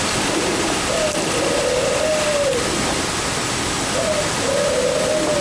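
Two faint, drawn-out animal calls, each about a second long, over near-silent room tone.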